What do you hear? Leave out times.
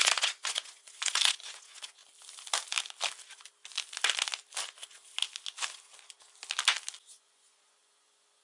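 Crisp crackling and crinkling as hands squeeze and break the hardened coating on soft clay, tearing the coating off in quick bursts.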